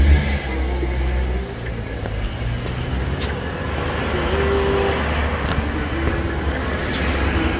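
A car drives past, its noise swelling to a peak in the middle and fading again, over a steady low rumble.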